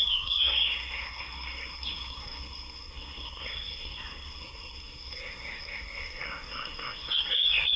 華龍巷, 五城村, Yuchi Township - Frogs chirping and Birds singing
Frogs chirping, Birds singing, in the woods